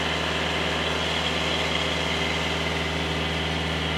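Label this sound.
dog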